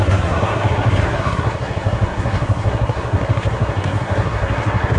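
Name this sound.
jet airliner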